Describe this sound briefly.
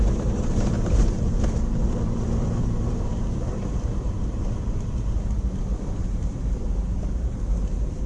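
Off-road vehicle driving slowly along a sandy dirt track, its engine running steadily with tyre and road noise, heard from inside the cabin.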